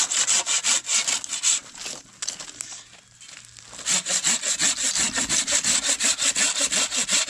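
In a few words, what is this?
hand saw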